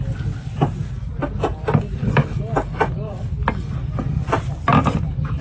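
Wooden cooking stick knocking and scraping against a metal pot while stirring maize flour into boiling water for ugali: irregular taps and clicks, the sharpest about two and four and a half seconds in.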